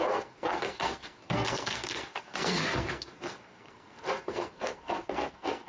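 Masking tape rubbed and pressed down by hand over a fursuit ear, then a pencil scratching along the taped pattern in short strokes, about four a second, in the second half.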